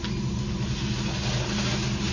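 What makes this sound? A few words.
paper card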